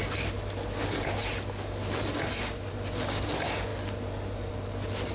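Kitchen knife slicing through a lemon and knocking on a wooden chopping board, about four cuts a second or so apart.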